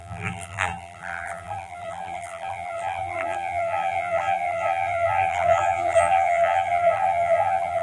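A siren sounding in quick repeated falling wails, about two a second, growing steadily louder and then cutting off suddenly.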